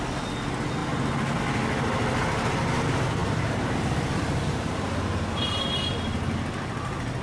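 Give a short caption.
A road vehicle passing below.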